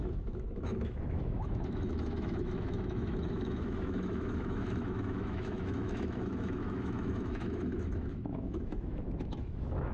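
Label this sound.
anchor windlass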